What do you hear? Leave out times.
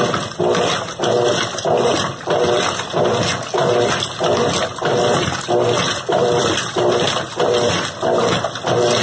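Colormaq LCA11 top-load washing machine agitating.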